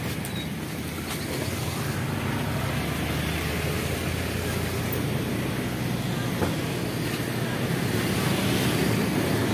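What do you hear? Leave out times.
Street traffic: motor vehicle engines, mostly motorbikes, running steadily.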